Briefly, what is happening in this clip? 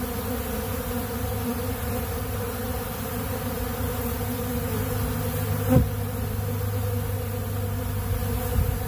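A swarm of honeybees buzzing steadily as they fly around and feed at an open pollen feeder, a continuous droning hum with a few brief louder blips.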